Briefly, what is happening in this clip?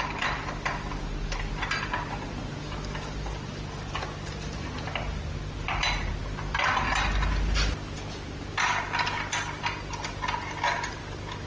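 Irregular small clicks and taps of a screwdriver and metal lift-arm parts being fitted to a toy bulldozer, coming in clusters with pauses between, over a low steady hum.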